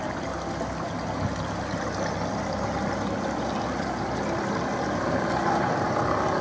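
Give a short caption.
Canal cruiser's engine running at low speed with water washing along the hull, as a steady noise that grows gradually louder.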